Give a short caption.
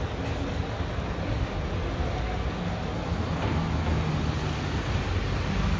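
Road traffic on wet city streets: a steady hum of passing vehicles and tyre noise.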